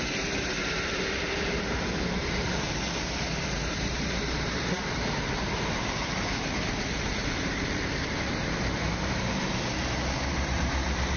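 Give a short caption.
Heavy diesel trucks laden with sugarcane passing close by, one after another, their engines running loudly.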